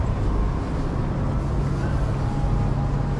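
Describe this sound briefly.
Steady city traffic noise from the road beside the sidewalk.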